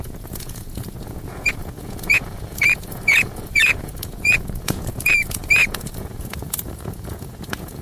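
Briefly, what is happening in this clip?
Mouse squeaking.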